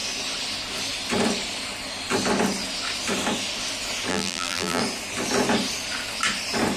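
Chopped almonds and coconut being lightly roasted in ghee in a metal frying pan, stirred with a silicone spatula, making a soft scrape with each stroke over a steady hiss. A sharp click comes near the end.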